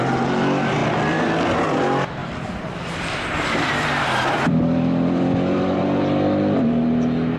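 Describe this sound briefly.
Mercedes-AMG GT4's 4.0-litre twin-turbo V8 under hard use on track, its pitch rising with acceleration and dropping in steps at the gear changes.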